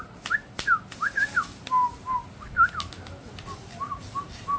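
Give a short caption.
A run of short, high whistled chirps, many of them dropping in pitch.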